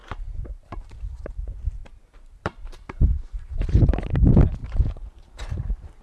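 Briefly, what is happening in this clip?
A basketball bouncing and sneakers stepping and scuffing on a concrete driveway during a pickup game: a string of short, sharp knocks and thuds.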